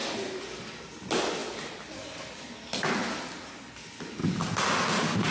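Stage-combat practice swords hitting together: three sharp clacks, one at the start, one about a second in and one about three seconds in. Near the end comes a louder cluster of thuds and scuffling.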